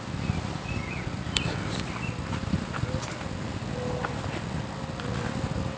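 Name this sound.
handling noise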